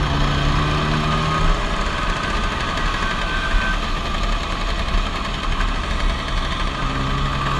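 Vespa scooter engines running as a group rides along, a steady low engine buzz from the rider's own scooter and those just ahead. A steadier pitched engine note stands out briefly near the start and again near the end.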